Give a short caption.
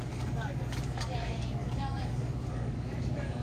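Steady low hum of supermarket glass-door freezer cases running, with faint voices mixed in.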